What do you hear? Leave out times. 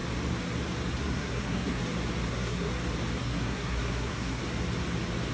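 A steady hiss with a low, even hum under it, unchanging and with no distinct clicks or knocks, like a fan or air conditioner running in the room.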